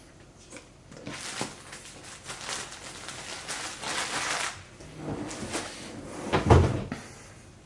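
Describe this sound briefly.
Kitchen handling noises.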